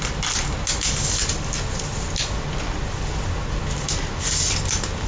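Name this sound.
clicks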